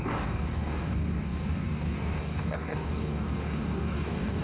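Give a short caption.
Steady low engine rumble.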